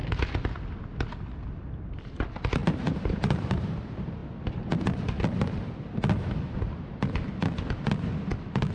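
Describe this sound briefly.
Aerial firework shells bursting in a rapid, continuous barrage.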